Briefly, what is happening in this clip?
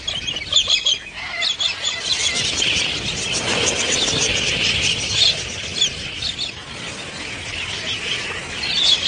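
A flock of galahs calling, many overlapping screeching calls without a break.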